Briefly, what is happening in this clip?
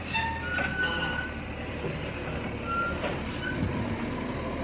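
Iveco Acco side-loader garbage truck collecting a recycling wheelie bin: the diesel engine runs and revs, with bursts of air hissing, while the hydraulic arm lifts and tips the bin.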